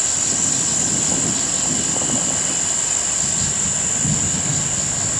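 Steady high-pitched trilling of an insect chorus, with an uneven low rumble that swells about three and a half to four and a half seconds in.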